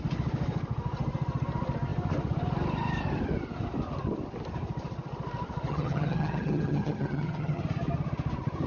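Motorcycle engine running at low revs, with a rapid, even beat.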